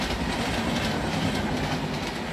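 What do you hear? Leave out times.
Indian Railways express train: one long, steady locomotive horn blast.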